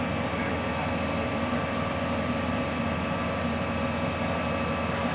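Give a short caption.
TMG 174 drill rig running steadily while drilling: a constant engine and hydraulic drone with several steady whining tones over it.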